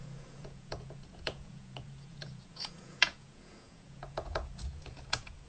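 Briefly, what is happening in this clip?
Plastic Lego bricks being unclipped and prised off a mould box, giving irregular sharp clicks and clatters as they come apart and drop onto a wooden board.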